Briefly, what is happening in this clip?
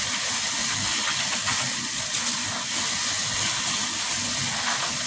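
A steady hiss with faint, scattered crackles.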